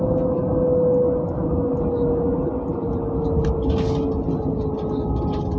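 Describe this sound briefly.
Inside a moving bus: steady engine and road rumble with a whine that slowly falls in pitch, plus a few faint rattles.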